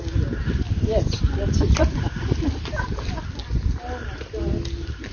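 Indistinct chatter of several women talking as they walk together, with their footsteps on asphalt.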